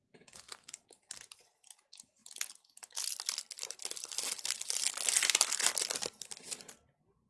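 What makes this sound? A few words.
card pack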